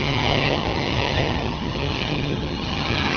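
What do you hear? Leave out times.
Container freight train passing close by: a continuous rumble of wagon wheels on the rails.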